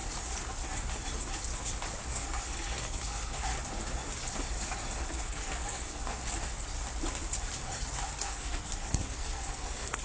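Light, tapering rain: scattered drops ticking and pattering irregularly over a faint, steady low rumble.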